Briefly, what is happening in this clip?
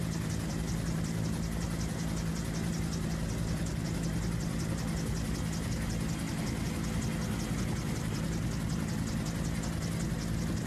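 Bell UH-1 Huey helicopter in flight, heard from inside the cabin: its turboshaft engine and two-bladed rotor running at a loud, steady level, with a low steady drone.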